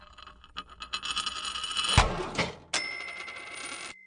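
Short intro sound logo: rapid metallic tinkling that builds up, a sharp hit just after two seconds, and a single bright ding about three seconds in that rings on.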